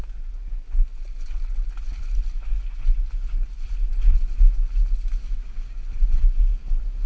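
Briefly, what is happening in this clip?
Mountain bike rolling over a rough grassy trail, heard from a handlebar-mounted camera: a steady low rumble of wind and tyres on the microphone, with the bike rattling and knocking over bumps.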